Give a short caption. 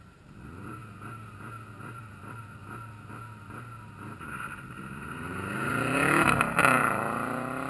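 Rally car engine approaching on a gravel stage, revving up through the gears again and again.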